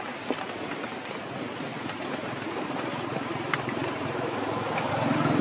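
Steady outdoor rushing noise, like running water or wind, with a few faint clicks.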